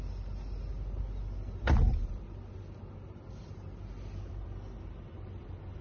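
SUV driver's door slammed shut about one and a half seconds in, a single heavy thud, over the steady low rumble of the running vehicle heard from inside the cabin; the rumble is a little quieter once the door is closed.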